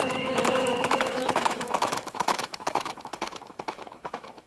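Horse hooves clip-clopping on a road, irregular sharp clicks that thin out and fade over the last two seconds.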